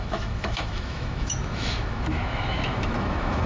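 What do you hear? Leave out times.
Several sharp clicks and taps as a brake master cylinder and its metal line fittings are handled by hand.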